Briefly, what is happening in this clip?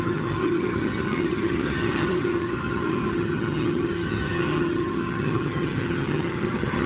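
Double-stack intermodal freight train rolling past at speed: a steady rumble and clatter of steel wheels on rail from the loaded container well cars, with a steady hum running through it.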